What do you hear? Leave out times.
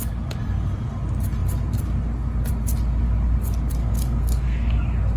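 Small dig-kit shovel scraping and picking at a plastic dinosaur figure, a string of faint irregular clicks and scratches, over a low steady hum.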